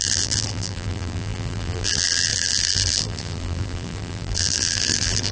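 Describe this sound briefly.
Gold Dollar Classic straight razor scraping through two days of lathered stubble, faint. Two quick short strokes come first.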